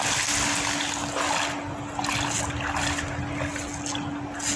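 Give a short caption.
A heavy magnet on a rope hitting the river with a sharp splash.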